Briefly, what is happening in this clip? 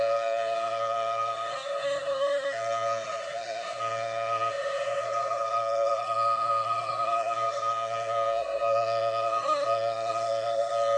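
Federal Thunderbolt 1003 civil defense siren sounding a full alert, a loud, steady wail held at one pitch. Its rotator is broken, so the horn stays fixed and the sound keeps an even level, without the usual swell of a rotating horn.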